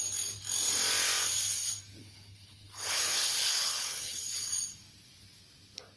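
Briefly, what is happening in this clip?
A power tool used in shop renovation works in bursts: a few short runs.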